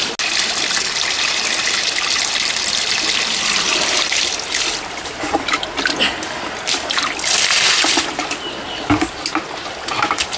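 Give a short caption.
Water splashing and trickling.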